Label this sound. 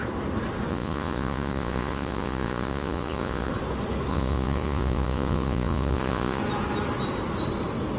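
songbird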